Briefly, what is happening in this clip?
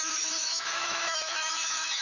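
Rotary tool with an abrasive cut-off wheel cutting thin sheet metal from a can: a steady high motor whine over a gritty grinding hiss, dipping briefly a few times as the wheel works along the cut.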